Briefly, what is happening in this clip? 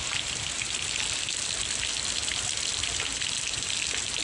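Heavy rain pouring down on leaves and a brick-paver patio: a steady hiss with scattered drop splats.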